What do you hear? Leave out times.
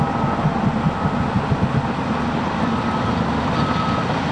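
Bulldozer's diesel engine running steadily.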